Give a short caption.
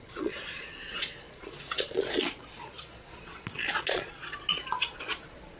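A person eating a meal of pork and chili: chewing and mouth sounds with many short clicks of a utensil against a dish.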